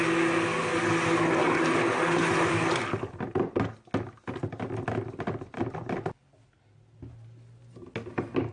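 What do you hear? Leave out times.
Stick blender whirring in a plastic pitcher of soap-making oils, blending moringa powder and kaolin clay into them before the lye goes in. It runs in short bursts.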